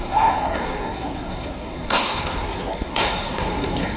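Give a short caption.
Badminton rackets striking a shuttlecock during a fast doubles rally.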